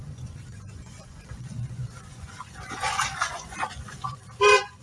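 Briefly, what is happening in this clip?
Low rumble of a car driving over a rough, muddy dirt road, heard from inside the cabin, with scattered knocks and rattles from the bumps.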